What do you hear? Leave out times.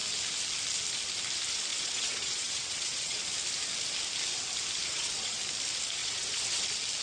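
Heavy rain falling steadily on wet paving and pooled water: a dense, even hiss of drops splashing.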